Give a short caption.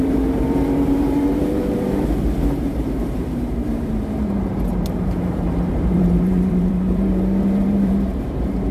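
Porsche Boxster S flat-six through a modified exhaust, driven on track.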